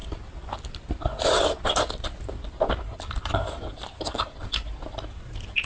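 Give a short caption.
Close-miked mukbang eating sounds: a person slurping Samyang instant noodles in spicy broth and chewing with wet mouth clicks.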